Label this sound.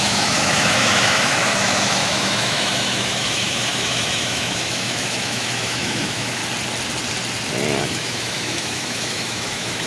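rain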